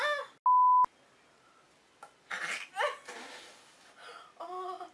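A single loud, steady beep tone of about a third of a second, cut in sharply about a second in: a censor bleep. Around it, girls squeal, laugh and cough.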